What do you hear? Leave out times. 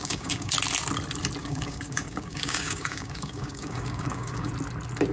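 Tomato stew cooking in a pan: liquid bubbling over a steady low hum.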